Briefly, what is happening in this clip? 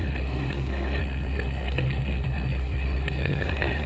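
BMW S 1000 RR's inline-four engine under way on the road.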